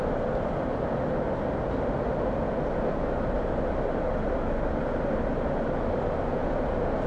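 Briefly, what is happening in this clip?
CPTM series 2100 electric commuter train running, heard from inside the carriage: a steady rumble of wheels on rails that grows slowly louder as it gathers speed.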